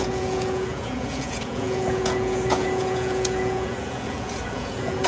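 A steady mechanical hum that cuts in and out every second or two, with a few sharp clicks and knocks, the loudest near the end.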